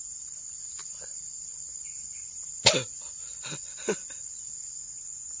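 A man coughing: one sharp cough about two and a half seconds in and a smaller one a second later, a reaction to the burn of extremely spicy noodles. A steady high insect buzz runs underneath.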